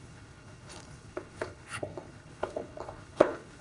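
Kitchen knife cutting a carrot into chunks on a cutting board: a string of short knocks at irregular spacing as the blade goes through the carrot onto the board. They begin about a second in, and the loudest comes a little after three seconds.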